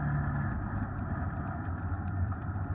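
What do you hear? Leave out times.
Engine of an off-road vehicle running as it drives a muddy trail, its speed rising and falling again and again. The sound is muffled, with little treble.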